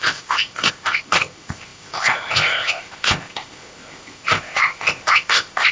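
Playing cards being dealt one at a time onto a table: a run of faint light clicks and taps as each card is laid down, with a short rustle of card handling a little before the middle.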